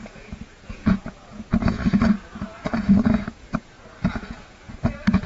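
Footsteps of several people walking on rough rock, irregular knocks and scuffs inside a lava tube, with faint voices of the group now and then.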